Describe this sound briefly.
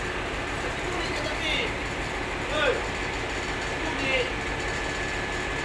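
Large diesel bus engine idling steadily.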